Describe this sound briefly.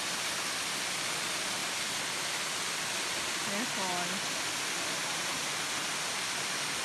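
Waterfall pouring down a rock face into a pool.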